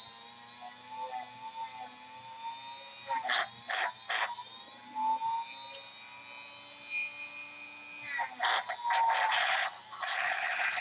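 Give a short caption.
A small handheld power tool runs with a wavering whine, its pitch sagging and recovering as it bears on the work.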